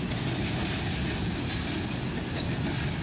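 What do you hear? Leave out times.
Intermodal freight train cars carrying truck trailers and double-stacked containers rolling past: a steady, loud rumble and clatter of steel wheels on rail.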